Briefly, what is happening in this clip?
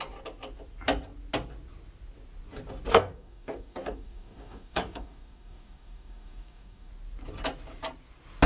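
Hand flaring tool being worked on a brake line to form a bubble flare.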